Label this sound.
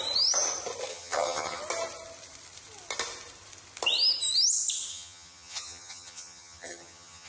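monkey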